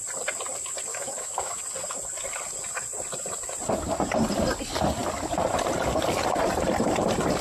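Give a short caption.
Farm animals calling faintly over a steady high-pitched whine.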